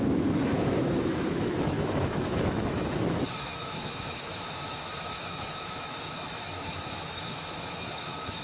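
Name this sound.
jet engine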